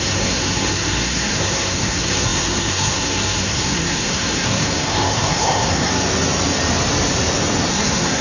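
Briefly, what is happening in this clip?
Holz-Her Cosmec Conquest 510 CNC router running with its vacuum pumps.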